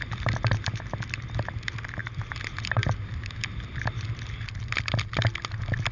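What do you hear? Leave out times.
Snowboard sliding and scraping over snow, with a steady low rumble of wind on the camera microphone and frequent sharp knocks from handling the handheld camera.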